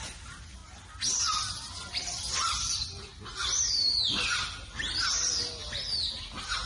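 Macaque screaming: four or five loud, high-pitched arching cries in quick succession over several seconds.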